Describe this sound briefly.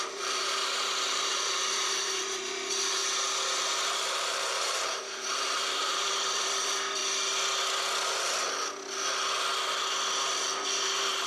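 Wood lathe running with a Vega duplicator's cutter shaving a thin walnut spindle: a steady motor hum under continuous cutting noise.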